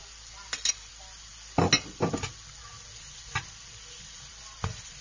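Vegetables sizzling in hot oil in a frying pan as sliced bell pepper is tipped in and stirred with a spatula, with several sharp knocks against the pan.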